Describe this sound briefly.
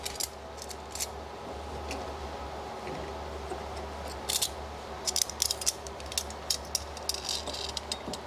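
Small handling noises at a workbench: scattered clicks, taps and crinkles as metal foil tape is handled and pressed onto a wooden jig, over a steady background hum.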